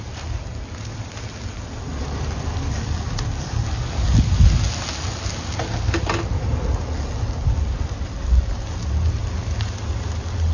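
Chicken sizzling and crackling over glowing charcoal, with scattered small pops. About halfway through, the hinged wire grill basket is flipped over, adding a brief louder stir of sound.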